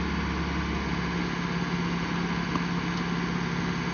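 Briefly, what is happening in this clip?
Skid-steer loader's engine running steadily at an even pitch while the machine carries a log in its grapple and lifts it onto a trailer.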